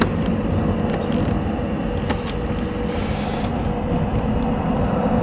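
Steady workshop background hum with a faint held tone, and a few brief light scrapes and rustles as the handheld camera is carried across the engine bay.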